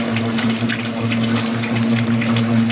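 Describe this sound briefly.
Pump sucking water out of soaked stone-wool grow medium through a hose intake wrapped in a mesh filter bag: a steady motor hum under a gurgling, slurping rush of water and air.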